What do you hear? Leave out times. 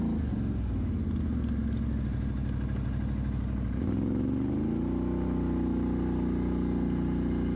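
Can-Am Outlander XMR 1000 ATV's Rotax V-twin engine running under throttle through an aftermarket Big Gun exhaust, the engine note dropping and climbing again several times as the rider eases off and gets back on the gas.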